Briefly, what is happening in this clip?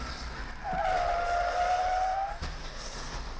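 Dashcam audio of a road crash: steady low road and wind rumble.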